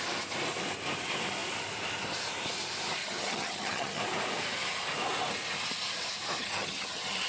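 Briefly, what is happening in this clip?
High-pressure washer jet spraying water onto a car's bodywork: a steady loud hiss of spray that shifts slightly in tone as the jet moves across the wheel arch, door and bumper.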